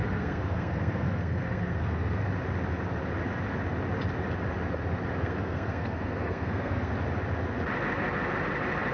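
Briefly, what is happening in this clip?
Steady outdoor vehicle engine noise with no speech.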